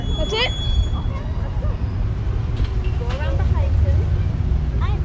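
Scattered distant voices over a steady low outdoor rumble, with a brief rising whistle-like call about half a second in.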